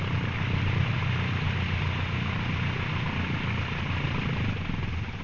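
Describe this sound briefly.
Light single-engine propeller aeroplane's piston engine running at low power after touchdown, a steady rumble with a hissing edge.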